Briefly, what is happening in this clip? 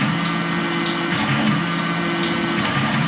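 A Tormach 770 CNC mill's end mill cutting a Glock 26 Gen 5 steel slide under flood coolant, with coolant pouring and splashing over the cut.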